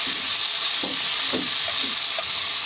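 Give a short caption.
Pork ribs searing in hot oil with garlic in a frying pan: a steady sizzle.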